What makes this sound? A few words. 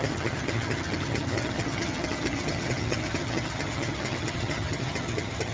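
tractor engine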